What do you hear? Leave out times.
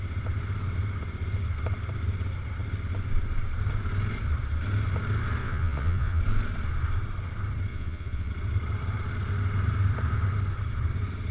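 Adventure motorcycle engine running steadily while riding a sandy dirt track, with wind noise on the microphone.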